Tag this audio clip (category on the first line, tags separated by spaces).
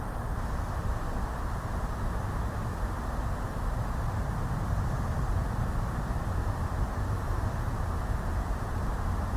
Soundscapes > Nature
alice-holt-forest meadow natural-soundscape nature phenological-recording raspberry-pi soundscape